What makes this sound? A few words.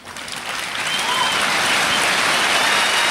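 applause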